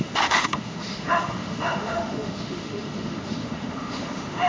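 Plastic clatter of a hard-plastic RC buggy body shell being handled and set onto the chassis: a quick cluster of sharp clicks about half a second in, then only light handling noise.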